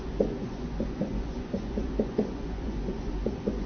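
Dry-erase marker writing on a whiteboard: a quick, irregular series of short strokes and taps as characters are drawn.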